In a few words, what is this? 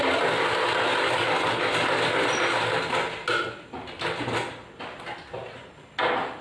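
sewing machine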